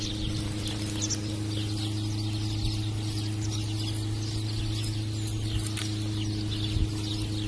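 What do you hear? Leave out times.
A steady low hum runs throughout.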